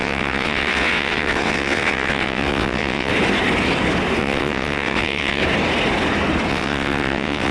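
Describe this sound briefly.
Airbus A220-300's Pratt & Whitney PW1500G geared turbofan engines running at taxi power.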